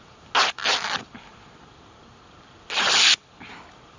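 An old fabric rag being cut with a knife into a long strip, giving short ripping sounds twice near the start and a longer, louder rip about three seconds in.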